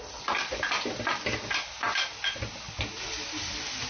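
Chopped onion dropped into hot olive and vegetable oil in a non-stick frying pan, sizzling as it lands. Sharp taps and scrapes of a wooden spatula knocking the onion off a bowl and stirring it in the pan for about three seconds, then an even sizzle of onion starting to fry.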